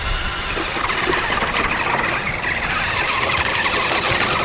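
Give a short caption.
Electric drive motors and gearing of a Ruko 1601AMP2 amphibious 1:10 RC truck, whining high and steadily as it drives out of the water and across grass.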